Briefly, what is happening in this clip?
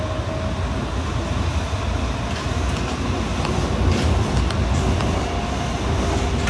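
MTR Tung Chung Line CAF-built metro train running, heard inside the carriage.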